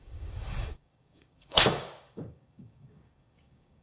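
A whoosh swells over the first second and cuts off abruptly. About a second later comes one sharp crack of a Titleist T150 iron striking a golf ball in an indoor hitting bay, the loudest sound here, followed by a couple of softer knocks.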